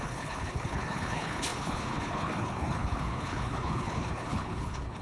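West Midlands Railway Class 172 Turbostar diesel multiple unit passing on the line below, giving a steady low running noise from its underfloor diesel engines and wheels on the track.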